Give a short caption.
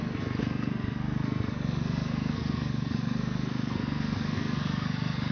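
1993 Sears Craftsman lawn tractor's 14 hp Kohler single-cylinder engine running steadily at high revs as the tractor is driven.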